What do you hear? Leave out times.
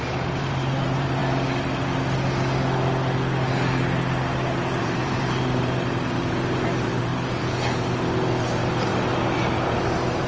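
A vehicle engine drones steadily throughout with a low hum.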